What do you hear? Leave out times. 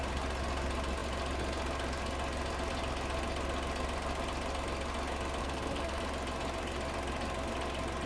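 Chevrolet Tracker turbo three-cylinder engine idling with the brake pedal pressed, its engine-driven vacuum pump making a fast, dry tapping. The noise comes from the pump's plastic vanes drawing vacuum for the brake booster and is considered normal for these GM turbo engines.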